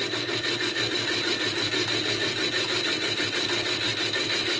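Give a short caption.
An end mill on a milling machine cutting across the port face of a cast iron Stuart S50 steam engine cylinder casting. It makes a steady, even grinding over a faint high whine from the running spindle.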